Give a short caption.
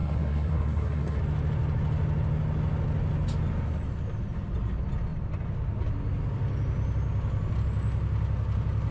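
Cummins ISX diesel engine of a 2008 Kenworth W900L running at highway speed, heard as a steady low drone inside the cab along with road noise.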